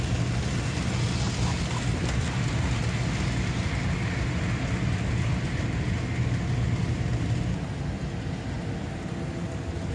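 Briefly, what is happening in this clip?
HO-scale model train locomotives running on track power.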